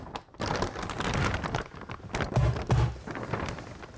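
Plastic vapor-barrier sheeting crinkling and rustling as it is pulled and stretched up a wall, with two short low thuds about two and a half seconds in.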